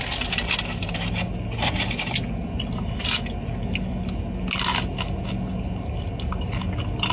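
Close-up chewing of a bite of fried fast-food taco, with irregular crisp crunches of the shell in small clusters between quieter mouth sounds.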